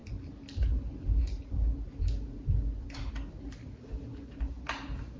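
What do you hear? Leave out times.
Small Phillips screws being worked out of the plastic back of a Dropcam Pro: faint, irregular clicks and ticks of driver and screw on plastic.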